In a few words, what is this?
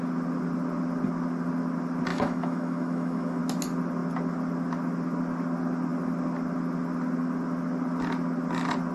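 room tone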